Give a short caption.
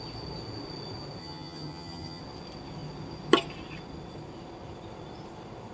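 A few sharp clinks of a spoon against a metal wok as spicy paste is spooned over grilled chicken.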